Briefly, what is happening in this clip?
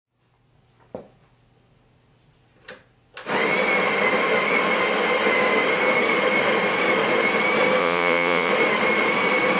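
Breville espresso machine's built-in burr grinder grinding coffee into the portafilter.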